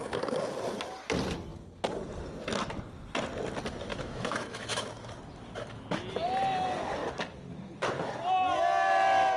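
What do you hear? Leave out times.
Skateboard wheels rolling on pavement, with sharp pops and clacks of tricks and board landings at irregular moments.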